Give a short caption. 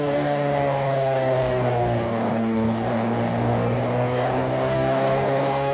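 Benelli TNT 125's single-cylinder four-stroke engine heard from the rider's seat on the move.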